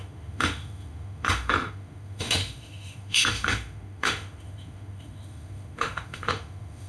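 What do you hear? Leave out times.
Plastic Lego Duplo bricks clacking as they are handled and set down on a Duplo baseplate, about a dozen separate sharp clicks and knocks.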